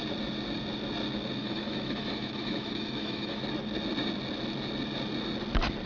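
An eMac G4 running while it installs: a steady mechanical hum carrying a few fixed whining tones. Two sharp knocks come near the end.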